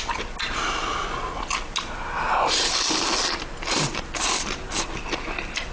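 A person slurping ramen noodles and chewing close to the microphone, with scattered small clicks; the longest slurp comes about two and a half seconds in.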